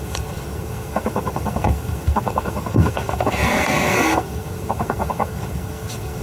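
A camcorder's zoom motor whirs for just under a second near the middle, right after a sharp click. Before and after it come several short trains of rapid soft clicking, over a faint steady hum.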